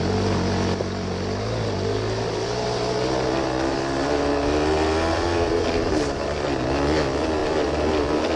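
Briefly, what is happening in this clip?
Suzuki RV75's small two-stroke single-cylinder engine running at steady low revs as the bike rides through shallow river water, with the splash of the front wheel in the water.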